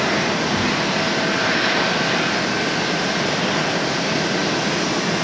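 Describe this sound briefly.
Jet engines of a Boeing 787-9 airliner running steadily during pushback: a constant hiss with a steady high whine and a fainter lower tone.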